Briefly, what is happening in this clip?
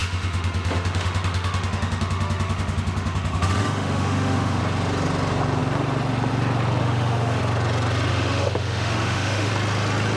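Polaris ATV engine running while it tows a loaded firewood cart.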